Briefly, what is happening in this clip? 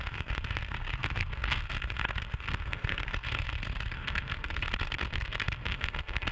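Racing kart engine at speed, its pitch rising and falling as it is driven through the corners, half buried under heavy wind noise on the onboard microphone.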